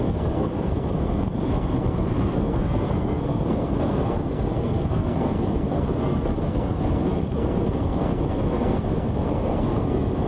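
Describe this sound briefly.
Loud, steady wind rushing over the microphone of a camera on a moving motorcycle, a dense low rumble with no distinct engine note.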